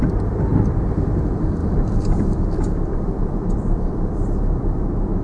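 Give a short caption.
Land Rover Discovery 4 driving slowly over a rutted dirt forest track, heard from inside the cabin: the engine runs low under a steady rumble of tyres and body, with a few short knocks and rattles from the bumps.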